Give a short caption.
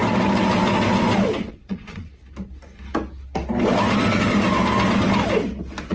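Brother domestic sewing machine stitching an understitch in three runs.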